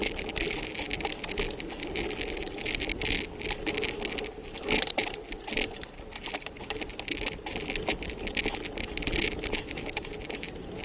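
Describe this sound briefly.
Mountain bike ridden over a bumpy dirt trail: a continuous rattle of the bike and tyres over dirt and leaves, with frequent sharp clicks and knocks and a few louder clacks over bumps.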